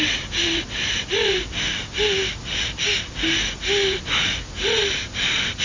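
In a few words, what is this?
breathing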